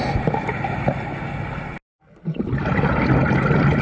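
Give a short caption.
Scuba diver's regulator breathing and exhaled bubbles, a dense rumbling gurgle heard through an underwater camera, swelling and easing with each breath.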